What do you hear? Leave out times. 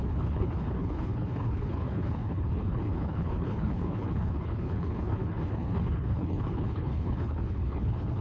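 Steady low rumble of road and engine noise inside a car cruising on a highway.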